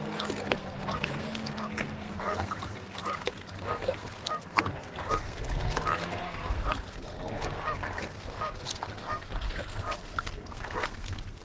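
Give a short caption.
Geese honking, many short calls in quick succession, agitated by the kayak coming near them.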